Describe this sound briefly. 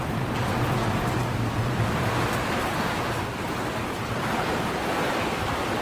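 Heavy tropical-storm rain pouring down as a steady, even hiss.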